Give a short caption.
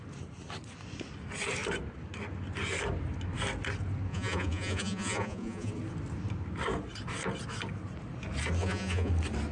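Razor blade scraping and peeling base-coat paint off a 1972 Mercury Cougar's body panel, in irregular short scraping strokes.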